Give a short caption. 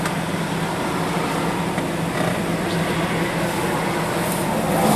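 Vehicle noise by a highway: a steady engine hum under a noise bed.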